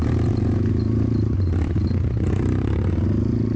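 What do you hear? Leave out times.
Trail motorcycle engine running while the bike is ridden over rough ground, its note shifting now and then.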